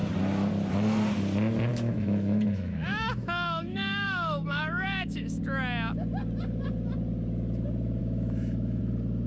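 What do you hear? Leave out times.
A car engine revs repeatedly in rising and falling pulls while the car tows a stuck pickup truck off wet grass on a strap.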